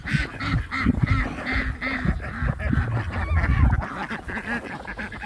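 A mixed flock of ducks and chickens calling, many short quacks and clucks overlapping, as the birds crowd around expecting to be fed.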